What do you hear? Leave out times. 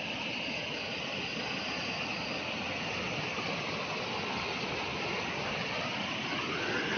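Muddy floodwater rushing in a turbulent torrent, a steady rushing noise that grows gradually louder.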